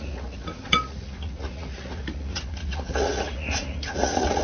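Close-miked eating of noodles: a light clink of utensil on a dish about a second in, then two short stretches of mouth noise from eating in the second half.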